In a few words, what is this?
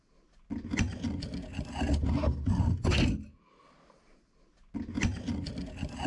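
scraping noise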